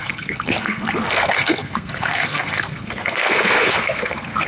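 Water sloshing and splashing as people wade waist-deep through a flooded stream, with small scattered splashes and a louder rush of swishing water from about three seconds in.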